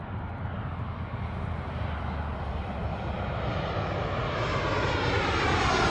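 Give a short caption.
An airplane flying past.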